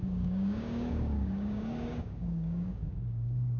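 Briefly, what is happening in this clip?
A vehicle engine running and revving.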